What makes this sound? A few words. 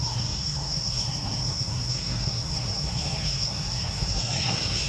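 insects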